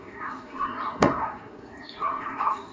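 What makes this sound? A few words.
animal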